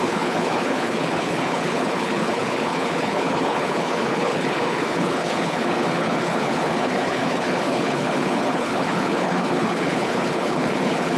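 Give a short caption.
Steady mechanical noise with a faint hum, unchanging throughout.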